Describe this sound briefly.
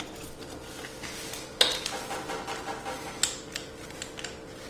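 Socket wrench on an extension loosening a Loctite-coated bracket bolt on a car engine: scattered metallic clicks and clinks of the tool.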